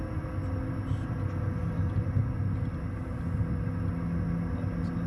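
Bombardier Challenger 350 heard from the cockpit during landing rollout: a steady rumble of the wheels on the runway under the whine of its turbofan engines. The engine tones settle slightly lower about half a second in as the engines spool down.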